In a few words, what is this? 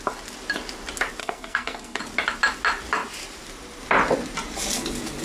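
stirring pan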